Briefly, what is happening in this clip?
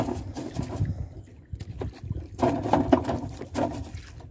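Steady low wind-and-sea noise on board a small wooden outrigger fishing canoe drifting at sea.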